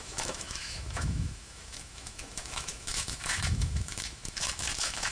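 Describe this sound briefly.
Wrapper of a basketball trading-card pack being torn open and crinkled by hand.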